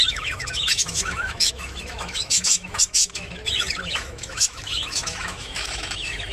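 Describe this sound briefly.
Budgerigars chirping and chattering: a busy, unbroken run of short high chirps and squawks.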